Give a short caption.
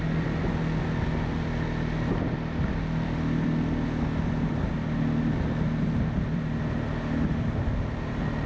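ATV engine running steadily while the quad is ridden along a sandy dirt trail.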